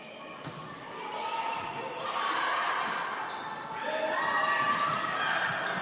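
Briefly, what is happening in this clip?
A volleyball rally in an echoing gymnasium: sharp ball hits on hands and the court, with players and spectators shouting and cheering.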